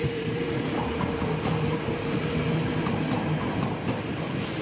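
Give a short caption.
KTM ETS electric train running past close along a station platform, a steady rumble of wheels on rail.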